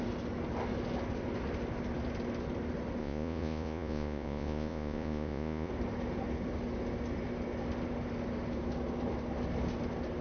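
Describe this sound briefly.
Running noise of a passenger train heard from inside the carriage: a steady low rumble with an engine hum.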